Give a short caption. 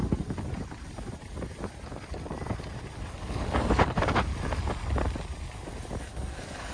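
Wind buffeting the microphone over the scrape of sliding downhill on packed snow.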